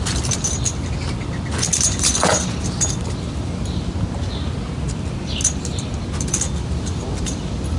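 Metal ID tags on a dog's collar jingling in quick clusters as the dogs move about, loudest about two seconds in and again briefly later. A short falling squeak sounds among the clinks about two and a half seconds in.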